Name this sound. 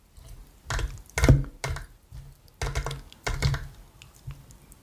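utensil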